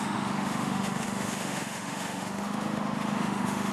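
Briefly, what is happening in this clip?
Walk-behind rotary lawn mower's small gasoline engine running steadily, at full speed, after being brought back from a no-start.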